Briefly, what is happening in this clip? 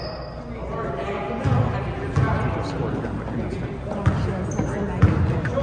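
A basketball being dribbled on a gym floor, with repeated bounces, amid voices from players and spectators echoing in a large hall.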